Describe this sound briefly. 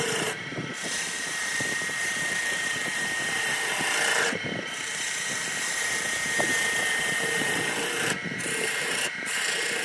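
A hand turning tool cutting into a wooden blank spinning on a wood lathe: a continuous scraping, rasping hiss as shavings peel off. The hiss breaks off for a moment about a dozen times as the tool leaves the wood. A steady high whine runs underneath.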